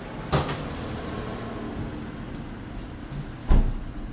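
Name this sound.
car door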